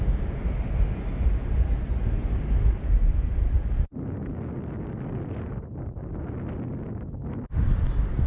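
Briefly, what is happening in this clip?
Wind buffeting an action camera's microphone, a low rumbling noise over open-air ambience.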